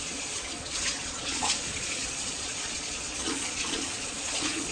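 Bathroom sink tap running into the basin while bare hands scrub and rinse it, a steady rush of water with a couple of small splashes.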